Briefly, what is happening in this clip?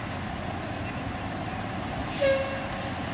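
Steady rumble of fire apparatus waiting in the hall, with two short, sharp hisses.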